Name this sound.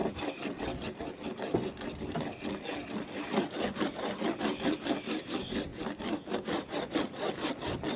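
surf wax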